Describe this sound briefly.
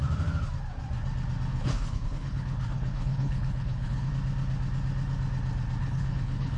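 Motorcycle engine running steadily at low revs.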